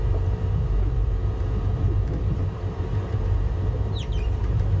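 Sport-fishing boat's inboard engine running with a steady low rumble, heard from aboard in the cockpit, with a brief high squeak about four seconds in.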